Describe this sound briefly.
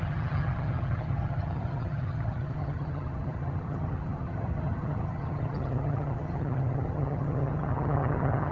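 Boeing 737-800's CFM56-7B turbofan engines at takeoff thrust as the airliner lifts off and climbs away: a steady, deep rumble.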